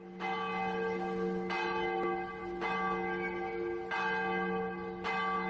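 Large church bell tolling, struck five times a little over a second apart, each strike leaving a long ringing hum of several pitches. It dies away just before the end.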